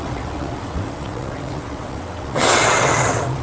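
A person's heavy breath during a strenuous prone back exercise: one noisy huff just under a second long, about two and a half seconds in.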